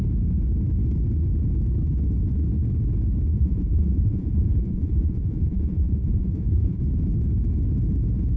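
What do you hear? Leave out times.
Airliner cabin noise: the steady low rumble of the jet engines and airflow in flight, heard from inside the cabin.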